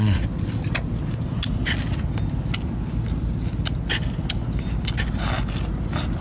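Fingers pulling apart a charcoal-roasted whole fish, with scattered small clicks, crackles and rustles from the charred skin and flesh, along with some chewing, over a steady low rumble.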